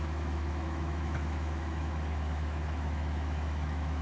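Kobelco SK135SR excavator's diesel engine running steadily, a deep even hum with no revving or digging noise.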